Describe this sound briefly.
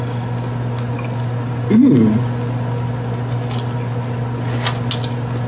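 A person eating.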